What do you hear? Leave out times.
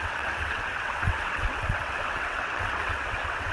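Steady rush of a river flowing over a stony bed.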